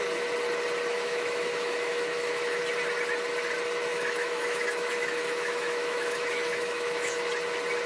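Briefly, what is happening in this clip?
Steady machine hum from a running motor, with one constant mid-pitched tone.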